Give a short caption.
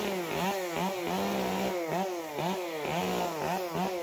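Two-stroke chainsaw running and revving.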